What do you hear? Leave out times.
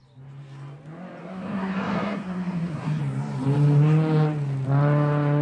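Stage rally cars at full throttle. A Ford Sierra's engine climbs steadily in pitch as it accelerates away.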